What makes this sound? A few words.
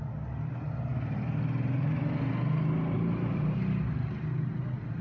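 vehicle engine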